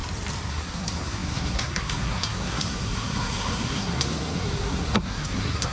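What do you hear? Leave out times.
Steady traffic rumble of a busy city street.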